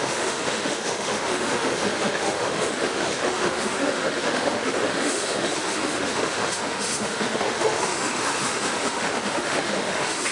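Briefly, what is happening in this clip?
Coal hopper cars of a long freight train passing at speed close by: a loud, steady rush of steel wheels on rail, with frequent clicks and knocks from the wheels.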